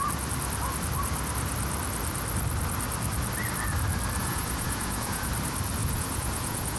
Poznan, Morasko, field road - panned crickets
crickets on both sides of the field road make a great panned chirp, oscillating in unison. Headphones suggested for this one.